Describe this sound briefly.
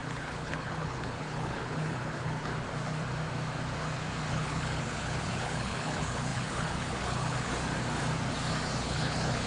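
Gasoline generator engine running with a steady hum, growing gradually louder. The owner takes the sound for the generator running out of gas.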